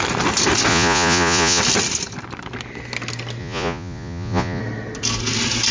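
Dry egg noodles rattling as they pour out of a plastic bag into a stainless steel Instant Pot inner pot with stock in it: a dense patter of small clicks that stops about one and a half seconds in. After that there are only a few soft clicks, then a short burst of rustling near the end as a hand presses the noodles down into the stock.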